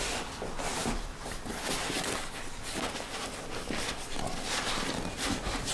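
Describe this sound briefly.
Leather seat cover being handled and stretched over a seat cushion by hand.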